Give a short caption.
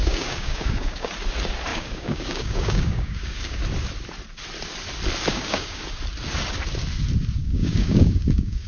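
Footsteps walking over brushy ground with rustling of clothing and carried gear.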